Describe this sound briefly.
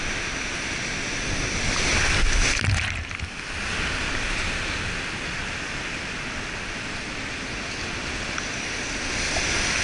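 Whitewater rapids rushing around a kayak, heard close up from the paddler's helmet camera.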